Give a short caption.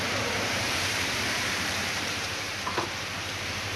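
Heavy rain pouring onto a flooded street.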